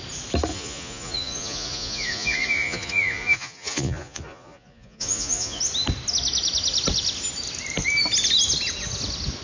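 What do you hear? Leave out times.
Songbirds singing over a steady outdoor background, in repeated rapid high trills. Now and then come sharp snaps and knocks of dry branches being stepped over and gathered.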